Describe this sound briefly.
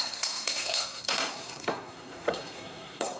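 Hot oil tempering with mustard seeds and curry leaves sizzling as it is tipped into peanut chutney in a steel pot.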